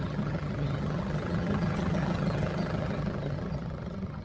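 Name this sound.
engine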